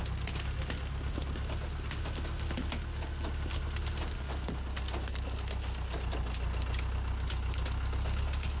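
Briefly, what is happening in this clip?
Diesel engine of a Thaco truck overloaded with acacia logs, pulling slowly and steadily under heavy load, a low rumble with scattered cracks and clicks.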